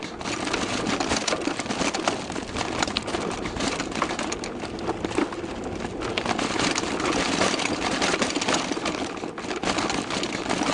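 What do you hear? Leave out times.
Downhill mountain bike running over a rough dirt trail: a steady dense clatter of rattling and knocking with tyre noise, picked up by a camera taped to the front fork.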